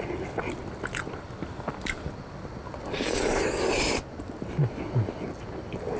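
Close-up chewing of a freshly fried, hot-sauce-coated pork cutlet, with scattered crisp crunches of the breading. About three seconds in, a loud breathy rush of air through pursed lips lasts about a second.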